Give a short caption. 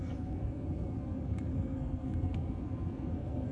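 Steady low rumble inside an Airbus A380's cabin during descent to land.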